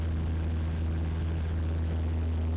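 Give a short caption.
Cessna 172's engine and propeller in cruising flight, heard inside the cabin as a loud, steady drone at constant pitch.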